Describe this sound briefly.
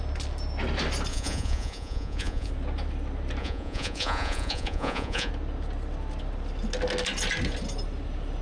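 Half-inch grade 10 recovery chain clinking and rattling as it is handled and rigged to the overturned truck's frame, over a steady low hum.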